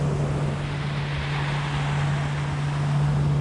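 Motorboat engine running steadily while the boat cruises, with a constant low hum, water rushing past the hull and wind on the microphone; the rush grows a little stronger about halfway through.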